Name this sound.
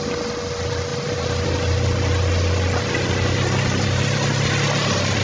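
motor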